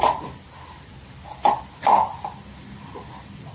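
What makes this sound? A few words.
dab tool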